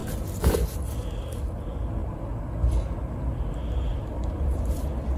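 A steady low rumble throughout, with a few faint clicks from small wires and side cutters being handled close by.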